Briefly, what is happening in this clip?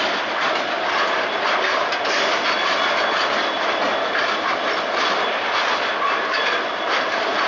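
A heavy freight train's wagons loaded with steel coils roll steadily past, with a continuous rumble and an irregular clatter of wheels clicking over the rail joints.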